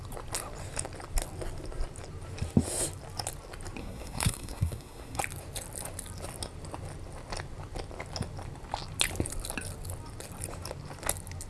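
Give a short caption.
Close-miked eating: a person biting and chewing food, with many irregular sharp crunches and mouth clicks.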